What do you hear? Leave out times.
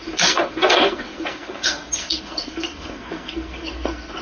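Tableware sounds of a meal: spoons and chopsticks clicking and tapping against bowls and dishes in scattered short knocks.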